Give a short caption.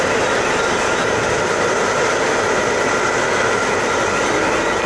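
Steady hum and hiss inside a parked car's cabin with the car running and its ventilation fan blowing.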